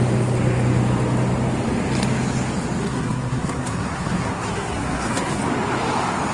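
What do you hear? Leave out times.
Road traffic passing: cars go by.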